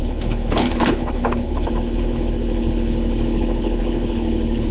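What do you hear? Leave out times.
An engine running steadily at an even speed, with a few short clanks.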